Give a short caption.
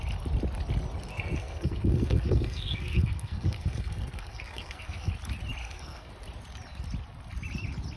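A flock of ducklings peeping.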